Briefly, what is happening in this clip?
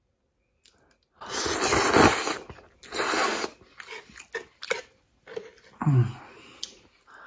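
Noodles slurped off chopsticks close to the microphone.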